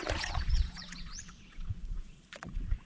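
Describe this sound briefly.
Kayak paddle stroke splashing and swirling in the water alongside the hull.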